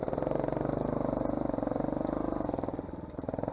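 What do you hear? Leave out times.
Motorcycle engine running under way, its pitch rising and falling as the throttle opens and closes.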